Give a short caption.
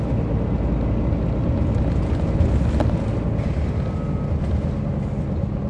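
Caterpillar C13 diesel engine of an MCI D4500CL coach heard from inside the bus while it is under way.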